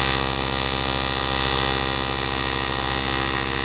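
AC TIG welding arc on aluminum, from an Eastwood TIG 200 AC/DC welder, buzzing steadily as it melts the edge of a hole.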